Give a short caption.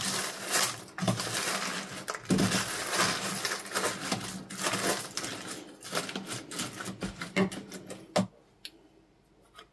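Cut plastic drinking-straw pieces clicking and crackling against each other and the plastic tub as they are stirred through slime with a silicone spatula. It comes in two long spells of dense crackling.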